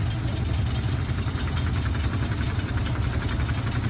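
An engine idling steadily: a low, even rumble with a faint regular ticking above it.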